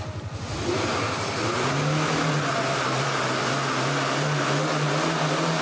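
Lada 'classic' (VAZ-2106) four-cylinder petrol engine idling with an even, rapid pulse, then revved up about half a second in and held at a steady higher speed.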